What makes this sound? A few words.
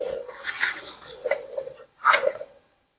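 brake caliper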